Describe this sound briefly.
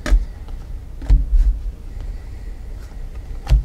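Trading cards being flipped through by hand, one card at a time off a stack: irregular sharp clicks and snaps as the card edges slide off one another.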